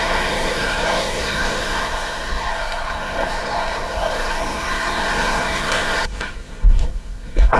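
Toy vacuum cleaner's small motor running with a steady whine. Its pitch sinks and climbs back in the middle, and it cuts off about six seconds in. A few knocks follow near the end.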